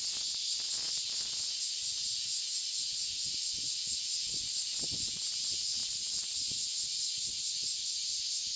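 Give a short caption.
Mixed summer chorus of Japanese cicadas, black giant cicada, large brown cicada, Kaempfer cicada and Minmin cicada among them, buzzing and droning together in a steady, loud, high-pitched wall of sound with a fine rapid pulse.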